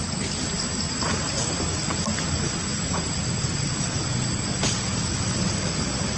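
Steady outdoor background hiss with a constant high thin tone and a fast faint pulsing under it, broken by two sharp clicks about two and a half seconds apart.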